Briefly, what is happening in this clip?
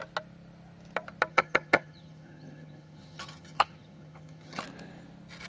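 Metal teaspoon stirring coffee in a mug, clinking against the inside in short runs of quick taps.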